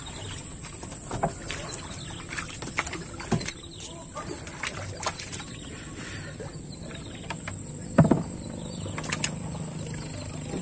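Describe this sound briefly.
Wood knocking on a wooden canoe hull, with water splashing as a fishing net is hauled aboard by hand.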